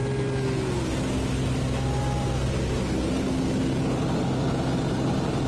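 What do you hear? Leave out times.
Steady drone of a small propeller aircraft's engine heard from inside the cabin.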